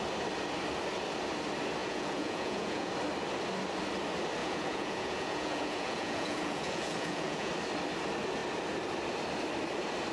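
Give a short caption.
A Class 373 Eurostar train running past with a steady rushing rumble.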